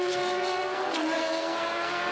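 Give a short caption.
Boss GP open-wheel racing cars accelerating past one after another. Each high-revving engine climbs in pitch and drops back at every upshift.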